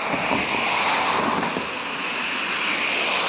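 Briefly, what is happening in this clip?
A steady low hum that stops abruptly with a cut.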